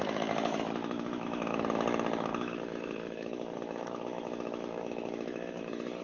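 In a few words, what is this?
chainsaw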